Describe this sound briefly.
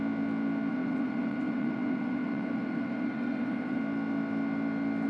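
Cabin sound of a Boeing 767-300ER's General Electric CF6 turbofan at climb power, heard from a seat beside the wing.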